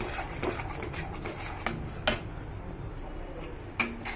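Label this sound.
spatula stirring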